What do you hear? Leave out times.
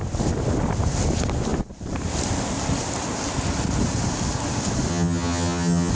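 Wind gusting across the microphone: a rough, rumbling rush that comes and goes.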